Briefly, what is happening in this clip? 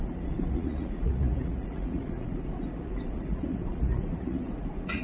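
Graphite pencil scratching faintly on drawing paper in a series of short, irregular strokes with brief pauses between them.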